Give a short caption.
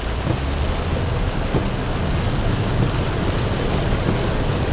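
Heavy storm rain drumming on a car, heard from inside, with deep thunder rumbling underneath.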